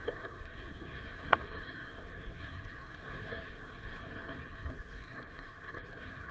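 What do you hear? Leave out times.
Choppy lake water slapping and splashing against a kayak's hull as it moves through the waves.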